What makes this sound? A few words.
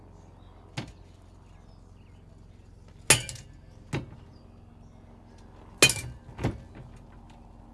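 bat hitting ball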